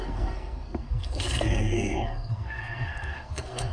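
Small objects being handled and shifted about on a tabletop, with scattered crinkly rustles, the clearest about one and a half seconds in, over a steady low rumble.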